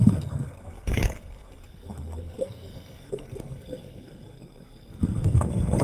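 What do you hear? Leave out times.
Underwater.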